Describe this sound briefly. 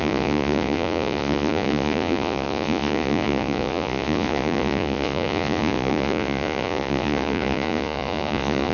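Electric commuter trains at a station platform.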